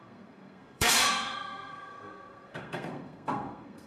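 A 10 m air pistol shot, its pellet striking a steel pellet trap that rings out with a metallic clang and fades over about a second and a half. A few lighter clicks and knocks follow near the end.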